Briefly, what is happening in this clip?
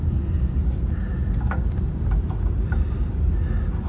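Scattered light clicks and taps, as of small parts being handled, over a steady low rumble.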